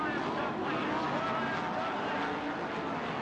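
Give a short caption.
Several winged sprint cars racing on a dirt oval, their V8 engines rising and falling in pitch as they accelerate down the straights and lift for the turns.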